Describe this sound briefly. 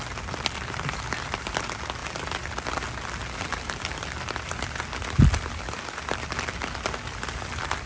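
Steady rain falling on wet pavement, a continuous hiss sprinkled with the patter of single drops. A few dull low thumps stand out.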